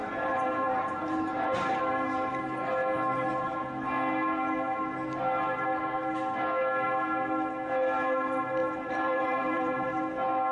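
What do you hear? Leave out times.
A single large swinging church bell.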